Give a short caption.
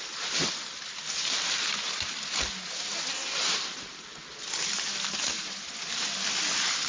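Elephant grass (BRS Kurumi) being cut by hand low at the base: leaves rustling, with several sharp snaps as the stalks are cut through.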